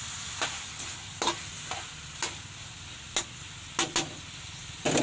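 Squid being stirred in a hot metal wok: the spatula clacks and scrapes against the pan about eight times, irregularly, over a faint steady sizzle.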